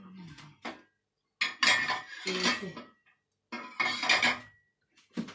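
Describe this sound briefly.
Plates and a stainless steel saucepan clattering.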